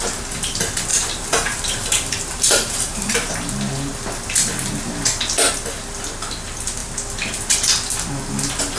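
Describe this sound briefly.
Metal cooking utensils clinking and clattering against a frying pan on the stove, irregular clicks with a few louder clacks, over a faint sizzle of food frying.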